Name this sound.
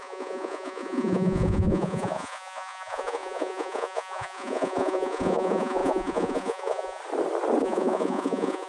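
sea waves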